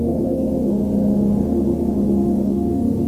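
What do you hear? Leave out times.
A 36-inch (90 cm) KI gong humming steadily, a dense low wash of many overlapping tones. It is kept sounding by a small soft-headed mallet worked on its face, and no separate strikes stand out.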